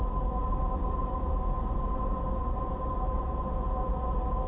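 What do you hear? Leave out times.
Car cruising at steady speed, heard from inside the cabin: a constant low rumble of road and tyre noise with a steady hum of engine and drivetrain over it.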